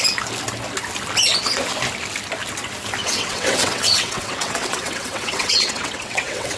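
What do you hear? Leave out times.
A thin stream of water trickling steadily into a tarpaulin catfish pond.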